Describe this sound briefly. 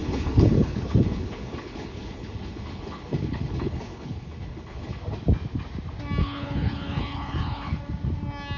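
Express train passing at speed: a steady rumble full of rapid clickety-clack from the wheels over the rail joints.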